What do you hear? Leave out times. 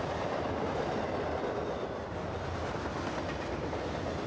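BNSF intermodal freight train led by GE C44-9W diesel locomotives.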